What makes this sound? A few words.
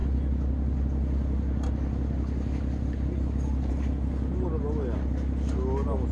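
motor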